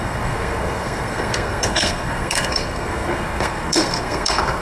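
Light metallic clicks and clinks as nuts and washers are spun down by hand on the studs of a milling fixture and a wrench is handled against them, scattered at first, with the sharpest two clinks close together near the end.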